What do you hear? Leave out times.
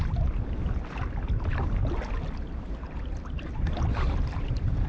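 Water slapping and splashing against a kayak hull on choppy lake water, in irregular splashes, over a low rumble of wind on the microphone.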